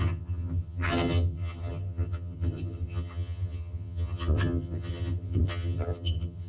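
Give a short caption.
Irregular clicks, taps and knocks of hands working on the parts and wiring inside a Worcester Bosch Greenstar 12i boiler's casing, around its fan.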